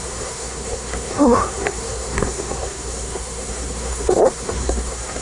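A cat meowing twice: a short falling meow about one and a half seconds in, then a louder one about four and a half seconds in. Small clicks from footsteps in grass sit over a steady hum and hiss from the old home-video tape.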